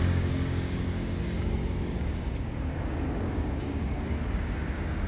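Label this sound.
vehicle engine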